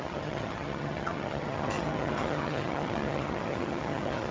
Yongyuan Rd., Yonghe Dist., New Taipei City - In the restaurant
In the restaurant, Sony ECM-MS907, Sony Hi-MD MZ-RH1